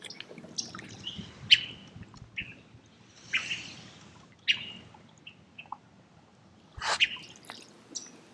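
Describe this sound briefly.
Scattered short chirps and sharp clicks, with water dripping and lapping around a small boat.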